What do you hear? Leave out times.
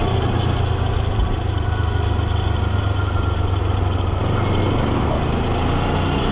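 Kawasaki Versys-X 250's parallel-twin engine running steadily on the move, its note shifting slightly now and then.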